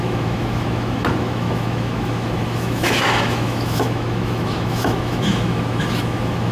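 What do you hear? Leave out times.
Chef's knife cutting white radish into thin sticks on a plastic cutting board: sharp, irregular knocks of the blade on the board.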